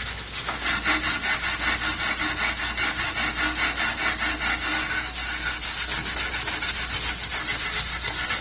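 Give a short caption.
A pad rubbing back and forth over the finished oak arm of a rocking chair, scrubbing off old grease and grime: a steady, scratchy rubbing of quick strokes that grows a little louder in two stretches.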